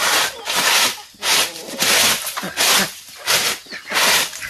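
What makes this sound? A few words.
garden tool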